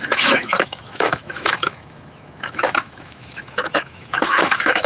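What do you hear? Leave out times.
Skateboard knocking and clacking on pavement during freestyle tricks: about a dozen sharp knocks at uneven intervals.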